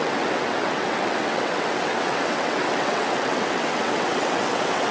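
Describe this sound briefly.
Atlantic Ocean surf breaking on a sandy beach: a steady wash of waves.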